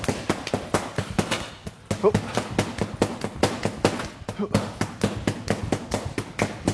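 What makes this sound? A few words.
stick on bag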